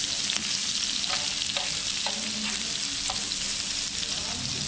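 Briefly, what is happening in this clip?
Sliced meat sizzling steadily on a hot grill pan over a portable gas stove as it is stirred and turned with metal tongs, with a few light clicks of the tongs against the pan.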